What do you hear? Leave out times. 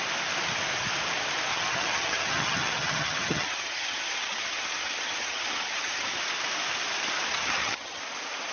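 Small mountain waterfall splashing down a rock face: a steady rush of falling water.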